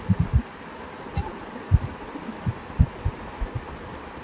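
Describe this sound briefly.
Computer keyboard keystrokes picked up as a dozen or so soft, irregular low thuds, with a steady faint hiss beneath.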